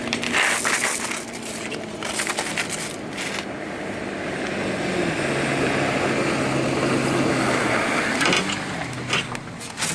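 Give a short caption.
Gravel crunching and shifting under a person kneeling and sitting down, with scattered knocks and scrapes of hand work under a pickup's front bumper.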